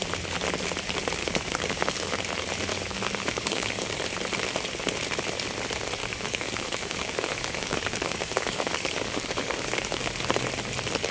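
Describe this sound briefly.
Steady rain falling, an even hiss dense with small, sharp drop ticks.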